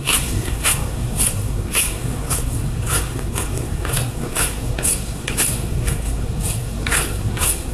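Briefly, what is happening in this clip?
Scissors snipping through a sheet of fibreglass mat.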